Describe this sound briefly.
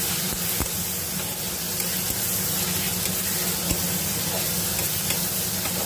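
Sliced onions and tomatoes frying in hot oil in a kadai, sizzling steadily as they are stirred with a spatula, the spatula clicking against the pan a couple of times.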